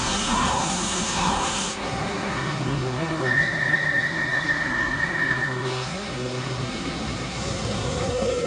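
Heller CP 6000 machining centre milling a metal pump housing: steady cutting noise with spindle and cutter tones that change as the cut goes, a high whine for about two seconds from around three and a half seconds in and a lower steady tone that builds near the end.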